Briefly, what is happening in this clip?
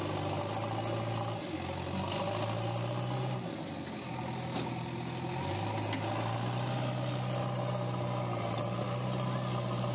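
JCB 3DX backhoe loader's diesel engine working under load, its note rising and dipping again and again as the front bucket pushes and scoops soil.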